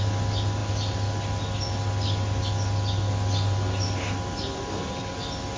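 Small birds chirping, short high calls a few times a second, over a steady low mechanical hum.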